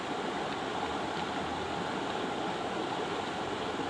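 Steady rushing of a shallow river running over stones.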